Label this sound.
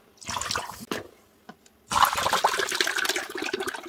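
liquid pouring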